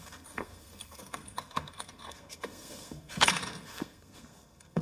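Loose steel screws clinking against each other and on the wooden panel as they are handled, in scattered light clicks, with a short rattle about three and a half seconds in and a dull knock near the end.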